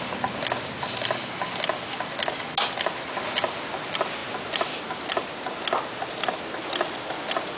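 Candle-heated homemade Stirling engine with a balloon power piston and CD flywheel, ticking as it runs: light, somewhat uneven clicks about two to three a second from its turning mechanism, with one sharper click about two and a half seconds in.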